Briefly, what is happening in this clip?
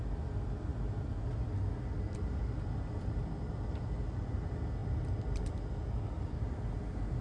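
Hot air rework station blowing steadily on a logic board to melt the solder under a small chip: a continuous airy rush with a deep low rumble and a faint thin whine.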